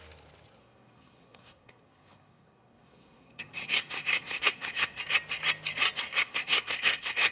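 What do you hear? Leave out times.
Agawa Canyon Boreal21 folding bow saw cutting through a thin dead branch in quick, even strokes.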